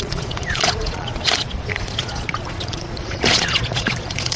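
Wet splashes and slaps of live fish flapping as they are picked out of a hoop net trap, three short bursts with the last one longer, about three and a half seconds in.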